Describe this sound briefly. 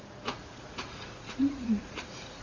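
Close-mouthed chewing of gimbap: scattered, irregular soft mouth clicks and smacks.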